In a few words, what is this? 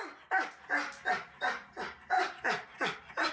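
dog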